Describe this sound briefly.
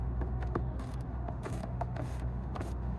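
Hand tools clicking and clinking at irregular intervals while a bolt on the motorcycle's rear fender assembly is worked loose, over a steady low hum.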